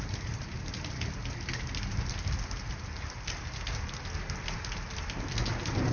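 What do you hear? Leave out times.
Rain falling steadily, with many separate drops ticking through the hiss.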